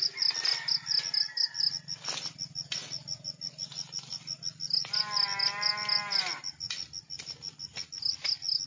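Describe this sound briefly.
Crickets chirring steadily in a high pulsing trill.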